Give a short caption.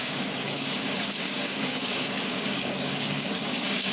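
Eggplant and green beans cooking in a wok, giving a steady hiss like water running, with a few small knocks.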